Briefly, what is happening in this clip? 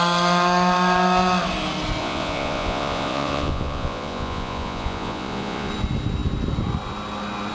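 Zenoah G230RC two-stroke engine on a Go-Ped stand-up scooter running at full throttle as it passes.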